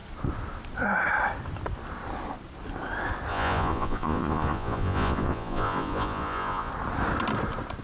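Handling noise of a double-hooked bass being worked free of crankbait hooks in a landing net with pliers: rustling and a quick run of clicks and taps, thickest in the second half, with one sharper click near the end. A brief vocal sound comes about a second in.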